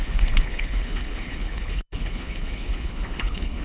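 Wind rumbling on an action camera's microphone while riding a bicycle, with tyre noise and small scattered clicks and rattles from the bike. The sound cuts out for an instant about halfway through.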